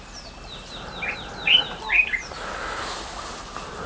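A bird calling: a quick run of about ten short notes, each sliding down in pitch, over about two seconds, the last few louder.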